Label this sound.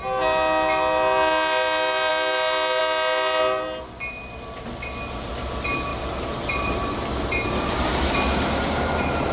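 train horn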